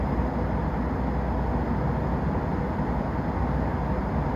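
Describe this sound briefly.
Steady jet airliner cabin noise in flight: an even, low rushing of engines and airflow with a faint steady hum.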